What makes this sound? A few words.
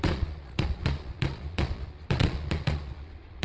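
fireworks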